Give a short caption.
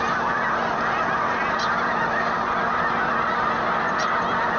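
A large flock of snow geese calling together: many overlapping honks in a steady, unbroken chorus.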